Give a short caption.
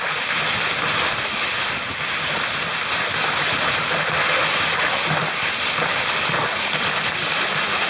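Steady rushing noise of skis gliding and scraping over snow, mixed with wind buffeting the microphone of a homemade action camera carried by the skier.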